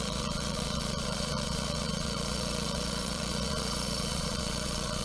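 Small portable generator's petrol engine running steadily at an even speed.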